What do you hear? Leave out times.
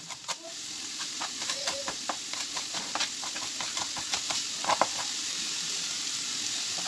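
Kitchen knife chopping fresh herbs on a plastic cutting board.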